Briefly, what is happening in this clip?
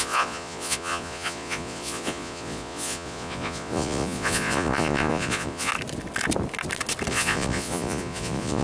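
Cardboard and plastic packing being pulled off stacked wheel-and-tyre sets: scattered crinkling, tearing and light clicks and knocks.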